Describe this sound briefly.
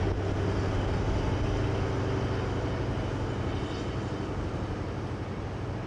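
DB class 601 TEE diesel multiple unit passing, its wheels rolling on the rails.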